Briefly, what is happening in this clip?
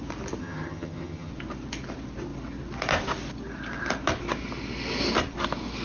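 Scissors snipping and poking through the cardboard of an advent calendar to cut open one of its doors.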